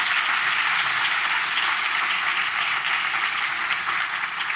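Audience applauding: many hands clapping together in a dense, steady patter that eases off slightly near the end.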